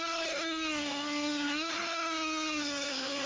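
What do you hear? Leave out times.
Ryobi P251 brushless hammer drill in hammer mode at speed 2, boring into a concrete block: a loud, steady buzzing whine that sags in pitch as the bit bites and picks up again.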